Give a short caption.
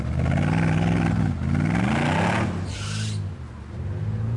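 Straight-piped Mercedes-Benz G500 4x4² V8 revving in repeated surges, the pitch rising and falling each time.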